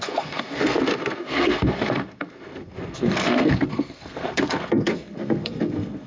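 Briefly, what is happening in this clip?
Irregular knocks, clunks and scrapes as crabs and the crab pot are handled and sorted in a small boat.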